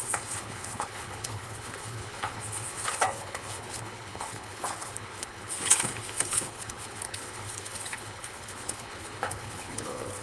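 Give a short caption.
Sticks of split wood knocking and clattering as they are loaded into a wood-burning rocket stove, with sharp irregular clicks throughout over a low steady hum.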